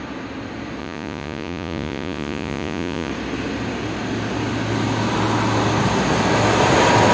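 Two DB class 218 diesel-hydraulic locomotives pulling a car-carrying shuttle train, their engines running with a steady low hum that grows steadily louder as they approach, loudest as they pass close by near the end.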